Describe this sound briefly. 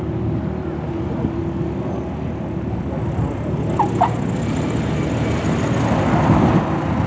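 Single-engine propeller light plane.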